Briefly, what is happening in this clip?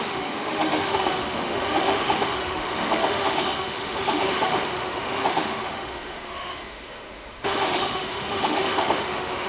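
Toy bullet train running on plastic track.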